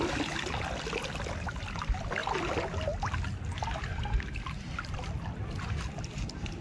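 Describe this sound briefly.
Water sloshing and swirling around a person wading through a waist-deep canal.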